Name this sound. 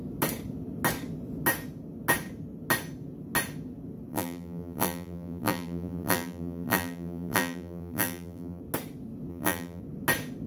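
blacksmith hammer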